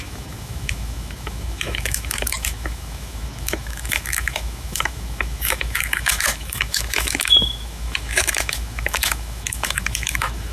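Plastic wrapper of a king-size Milky Way bar crinkling and crackling as it is handled and turned in the hands, in scattered, irregular clicks with a few denser clusters.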